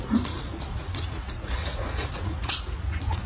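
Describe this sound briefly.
Close-up eating sounds of a person biting and chewing a braised chicken drumstick.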